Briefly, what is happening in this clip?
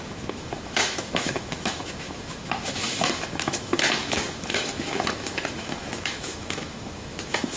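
A large sheet of kami origami paper rustling and crackling as hands fold and shape it.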